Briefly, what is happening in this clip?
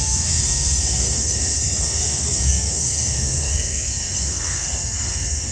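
Steady high-pitched chorus of insects chirring, with a low rumble underneath and a few faint soft noises.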